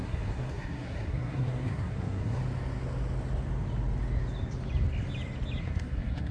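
City street ambience: a vehicle engine running with a steady low hum over general traffic noise, with a few short high chirps a little over four seconds in.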